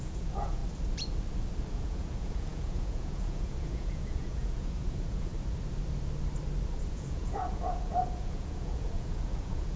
Soundscapes > Urban
Quinzano Verona Distant amb1
The distant rumble of Verona, Italy, recorded from the heights of Quinzano hills in the afternoon of the january 1st. Low roar of the city, a few birds, dogs, some firecrackers. Wide AB omni stereo, recorded with 2 x EM272 Micbooster microphones & Tascam FR-AV2
distant, verona